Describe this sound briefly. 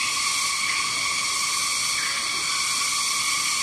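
Steady high-pitched insect drone of forest ambience, in several layered pitches, with short faint chirps scattered through it.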